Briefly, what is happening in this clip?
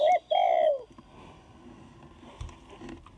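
Spotted dove (tekukur) cooing.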